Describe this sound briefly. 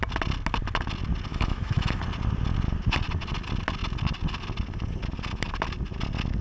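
Low, steady rumble of wind on the microphone and tyres on asphalt from a camera riding on a moving bicycle, with frequent sharp clicks and rattles from the camera and bike jolting over the road surface.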